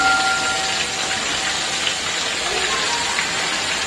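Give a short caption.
Flour-coated chicken pieces deep-frying in hot oil on a low flame: a faint, steady sizzle with light crackles.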